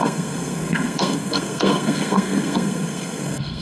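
A few light, scattered clicks and taps, irregular and sparse.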